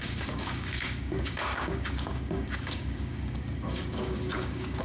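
Paper planner pages being handled and flipped: a few faint rustles and light taps scattered through, over a low steady hum.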